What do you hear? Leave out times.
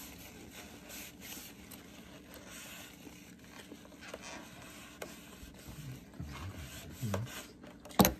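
Light scraping and rubbing of a plastic takeout sauce container being handled and opened over a plate.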